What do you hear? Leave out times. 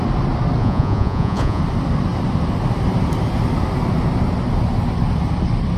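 Steady street traffic noise.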